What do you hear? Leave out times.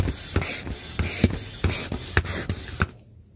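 Manual air pump inflating a vinyl inflatable rooster, a quick, even rhythm of pumping strokes pushing air through the valve.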